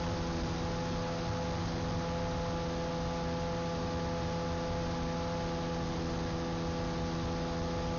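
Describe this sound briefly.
The engine of an EZ Decathlon radio-controlled model airplane running steadily in flight with its propeller spinning, heard up close from on board the plane.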